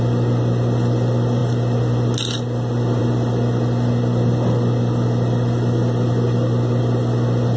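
Steady electric hum of an industrial sewing machine's motor running idle while no stitching is done, with a single short click about two and a half seconds in.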